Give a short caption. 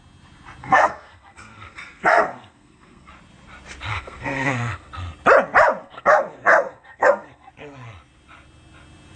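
Dog barking.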